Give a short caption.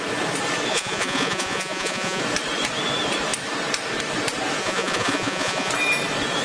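Hot-coil spring winding machine running: a steady mechanical din with scattered short metallic clicks and clinks as the red-hot steel bar is wound onto the mandrel.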